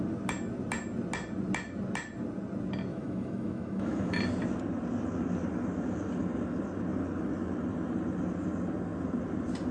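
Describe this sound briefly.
Hand hammer striking a hot, twisted railroad spike on a steel anvil: several clusters of quick, ringing blows.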